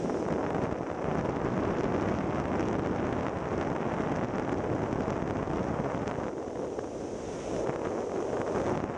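Strong, steady rush of wind buffeting the microphone of a camera on a wingsuit pilot in fast flight, easing slightly about seven seconds in.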